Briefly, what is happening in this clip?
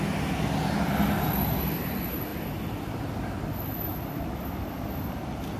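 Street traffic noise from passing cars: a steady roadway hum.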